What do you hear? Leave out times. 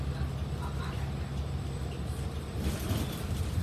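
Inside a moving transit bus: steady low engine and road rumble with a faint whine that rises and falls as the bus speeds up and slows.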